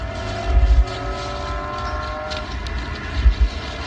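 A car engine running past, its pitch drifting slowly down over the first two and a half seconds, with a few low thuds.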